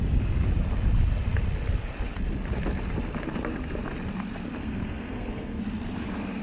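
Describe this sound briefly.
Mountain bike riding downhill on dry, rocky dirt singletrack: wind buffeting the microphone and tyres rolling over dirt and stones, with scattered clicks and rattles from the bike.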